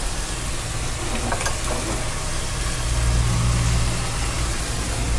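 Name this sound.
ladle stirring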